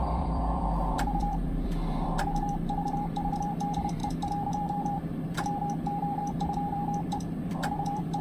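Morse code (CW) sidetone from a ham radio transceiver: a single mid-pitched beep keyed in dots and dashes, in several runs with short pauses between, as the transmitter is keyed. A sharp click starts each run, and a steady low hum sits underneath.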